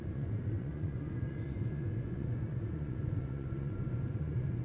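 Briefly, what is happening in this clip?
Steady cabin noise of a Boeing 777-200 airliner in flight: a deep, even rush.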